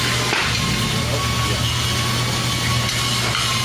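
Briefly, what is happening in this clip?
Aluminium platform parts clanking and knocking as they are handled, stepped on and pinned together. Under this runs a steady hum of workshop machinery.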